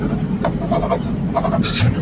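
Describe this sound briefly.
Mechanical pencil scratching on paper in a few short strokes, brief scrapes spread through with quiet gaps between.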